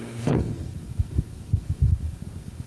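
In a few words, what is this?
cat purr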